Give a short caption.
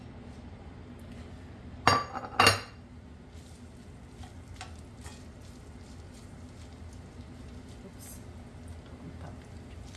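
Metal tongs clinking against a plate and a ceramic skillet as diced sausage is scraped into the pan.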